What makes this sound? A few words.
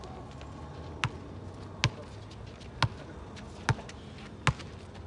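basketball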